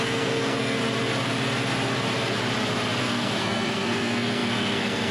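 Diesel engine of a John Deere 6910 self-propelled forage harvester running steadily, with its pitch shifting slightly.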